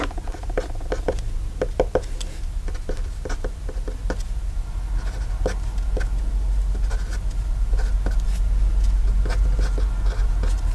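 Fineliner pen tip on paper, tapping in dots and flicking short strokes: irregular light ticks and scratches, over a low steady hum.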